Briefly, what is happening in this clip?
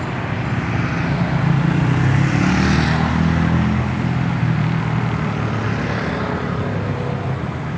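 Road traffic with motorcycles and cars driving past over a steady engine hum.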